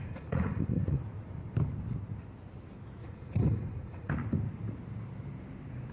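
Football being kicked and thudding: a hard kick at the start followed by a few bounces, then a second, louder kick about three and a half seconds in with more thuds of the ball soon after.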